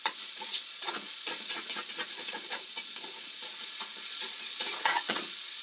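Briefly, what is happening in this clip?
Steel spoon stirring and scraping crumbled milk solids in a metal kadhai over a gas flame, the spoon clicking against the pan over a soft sizzle.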